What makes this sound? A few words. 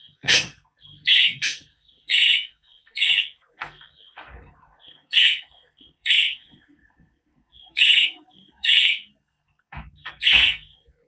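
budgerigar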